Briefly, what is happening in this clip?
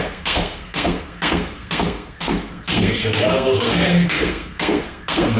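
A thin cable jump rope turning single-unders, striking a hard wood-look floor on each turn.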